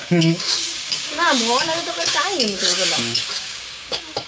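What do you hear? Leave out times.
Food frying in a pan with a sizzle and stirring, with voices talking over it and a few sharp clicks.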